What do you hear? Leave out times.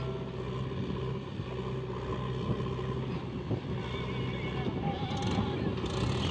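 Mahindra 585 DI four-cylinder diesel tractor engine working under load as it pulls a fully loaded sand trolley away.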